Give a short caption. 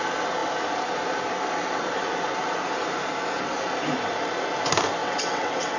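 Hand-held gas torch burning steadily with a hissing flame as it heats a steel slug seated in a main bearing, so that the bearing's inner race expands.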